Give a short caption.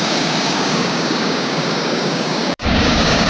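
Steady rushing of a waterfall cascading over rock ledges.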